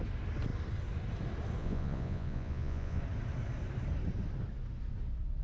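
Toyota pickup driving slowly over a rough dirt track: steady engine and tyre rumble with wind buffeting the microphone, the hiss easing about four and a half seconds in.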